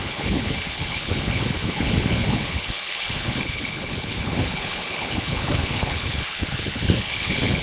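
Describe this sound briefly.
Electric angle grinder running steadily, its grinding disc taking rust off the steel head of a ball pein hammer: a continuous grinding hiss over a steady motor whine.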